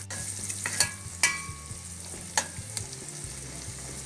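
Sliced onions, whole spices and curry powder sizzling in hot oil in a metal pan, with a spoon knocking and scraping against the pan a few times as the mixture is stirred. One knock, about one and a half seconds in, rings briefly.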